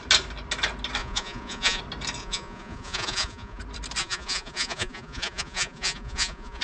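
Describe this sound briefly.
Socket ratchet wrench clicking in short runs, with metal clinks and scrapes, as bolts are driven into captive nuts in the frame to hold up a steel skid-plate bracket.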